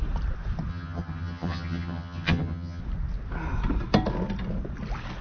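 Wind buffeting the microphone with a steady low rumble, and a few sharp knocks and clatters as a landing net and a freshly caught fish are handled on a plastic kayak's deck, the loudest about two and four seconds in.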